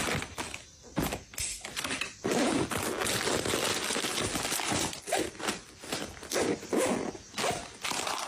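Rustling and crinkling as a new handbag is unpacked: its dust bag and the tissue stuffing inside it are handled and pulled out in short, irregular bursts.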